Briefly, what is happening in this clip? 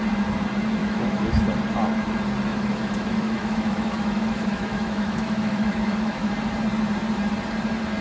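Cooling fans of rack-mounted network switches and servers running: a steady rushing noise with a low hum.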